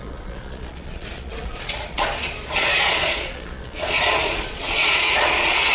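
Kitchen handling noises: rubbing and rustling in several short spells. A brief pitched, wavering sound near the end is the loudest.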